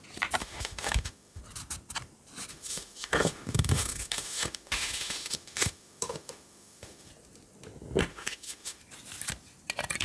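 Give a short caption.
Paper cards and stickers handled close up: a stack of printed cards shuffled and flipped through by hand.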